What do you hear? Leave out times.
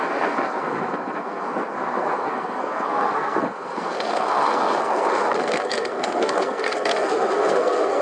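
Wind and tyre noise from a moving bicycle: a steady rush.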